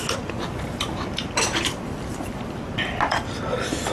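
Eating utensils clicking and scraping against bowls and dishes: a wooden spoon at a rice bowl and chopsticks picking up cubes of radish kimchi, in scattered short clicks with one sharp clink a little past three seconds in.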